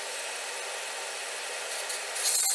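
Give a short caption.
Record Power BDS250 belt and disc sander running with a steady motor hum, a wooden block pressed against its sanding disc in repeated bursts of scratchy hiss.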